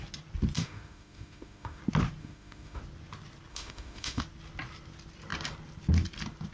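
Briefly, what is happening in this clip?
Kittens playing with boot laces: irregular light taps, scratches and rustles of paws and laces against leather boots and the floor. A faint steady hum runs underneath.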